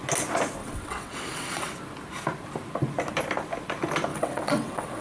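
Plastic crank and gear wheels of a Sushi Shokunin toy sushi machine clicking irregularly as the handle is turned, pressing cooked rice into rice balls.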